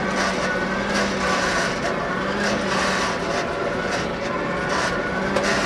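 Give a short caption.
Coal forge's air blower running steadily: an even rushing noise with a low, steady hum underneath.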